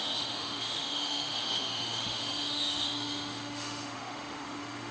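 East Rail Line electric train at the platform: a steady low hum throughout, with a wavering high-pitched whine that cuts off suddenly about four seconds in.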